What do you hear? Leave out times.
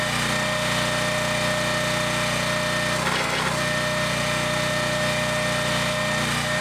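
Small gas engine running steadily, driving the towable backhoe's hydraulic pump, with a constant hum and a faint steady whine; the pitch shifts slightly a few times.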